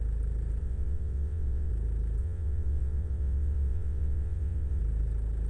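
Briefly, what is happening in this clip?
Car engine and road noise heard from inside the car.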